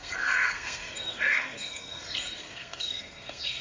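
Birds calling in the background: two short calls in the first second and a half, then two falling whistled calls later on.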